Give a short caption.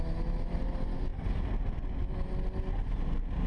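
Turbocharged Scion FR-S's 2.0-litre flat-four engine heard from inside the cabin under hard driving, the revs climbing and dropping several times as the car accelerates and lifts off.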